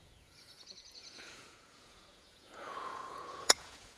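A single sharp click near the end: a driver's clubhead tapping a teed golf ball during a small practice swing, nudging it off the tee by accident.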